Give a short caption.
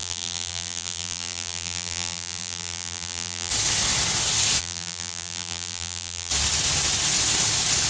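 Beef burger patties and strips of bacon sizzling on a hot flat-top griddle, a steady frying hiss.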